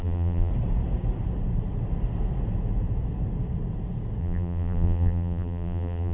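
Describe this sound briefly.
A car driving along: a steady low rumble of tyres on the road and the engine, with a few faint ticks scattered through it.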